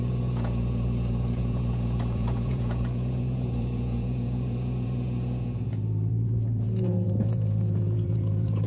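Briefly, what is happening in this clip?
Mini excavator's diesel engine running steadily under load while it digs a narrow slit trench. Its note changes several times as the hydraulics work the arm and bucket.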